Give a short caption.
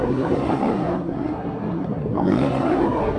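Dirt bike engine racing on a motocross track, revving up and falling back again and again as the rider accelerates and eases off for the turns, heard close from the rider's position with rough wind and track noise.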